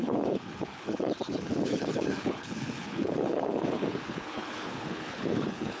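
Dodge Ram Power Wagon's 5.7-litre HEMI V8 running at low speed as the truck crawls down over rocks, with uneven gusts of wind buffeting the microphone.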